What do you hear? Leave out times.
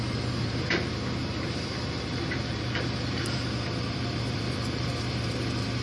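Steady low hum of a flatbed tow truck's engine running while its winch pulls a van up the bed, heard through a closed window, with scattered light knocks.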